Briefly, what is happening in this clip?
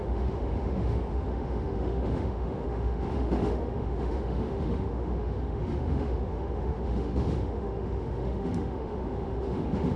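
Inside a Hankyu Kobe Line electric train car running at speed.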